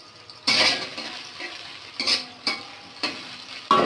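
Sliced onions going into hot oil in an aluminium karai: a loud sizzle starts about a second in. A spatula then stirs and scrapes against the pan, with several short scrapes and clinks toward the end.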